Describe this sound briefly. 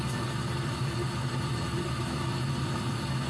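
Gas furnace running with its circulating blower fan on: a steady, even hum.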